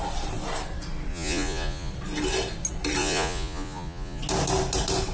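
Steel spoon stirring and scraping through thick curry in a metal cooking pot, with a few louder metal clinks about two-thirds of the way in and again near the end as a steel vessel is handled against the pot.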